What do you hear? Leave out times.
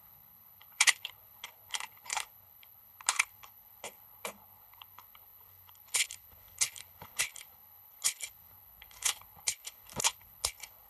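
Sharp metallic clicks and clacks of an Umarex Legends S25 CO2 revolver being handled: the cylinder released and swung out, shells loaded from a speedloader, and the cylinder closed.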